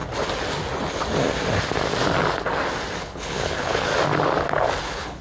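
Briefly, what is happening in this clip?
A soapy sponge being squeezed and worked by a rubber-gloved hand in a tub of thick suds.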